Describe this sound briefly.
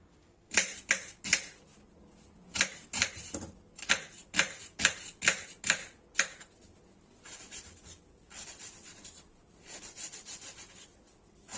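Kitchen knife chopping on a bamboo cutting board.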